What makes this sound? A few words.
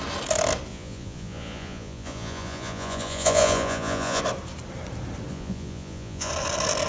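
marker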